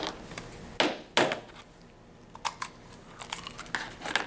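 Plastic parts of an EpiPen auto-injector being handled and set down on a table, giving a few sharp clicks and knocks. The loudest two come about a second in, and lighter clicks follow near the end.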